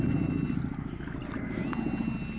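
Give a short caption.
Distant helicopter over the sea, a low pulsing rotor drone, with water lapping at the shore.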